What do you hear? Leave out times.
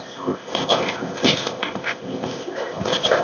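Kitchen knife cutting a brinjal (eggplant) into chunks on a plastic cutting board: irregular crisp slicing strokes and knocks as the blade goes through the flesh and meets the board.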